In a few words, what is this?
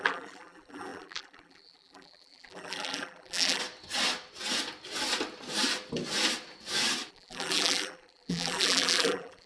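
wire brush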